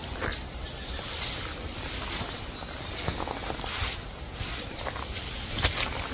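A bird's thin, high whistled note repeated at an even pace, a little more than once a second, each note slightly arched and dropping at its end. Faint, scattered rustles of dry leaves are under it.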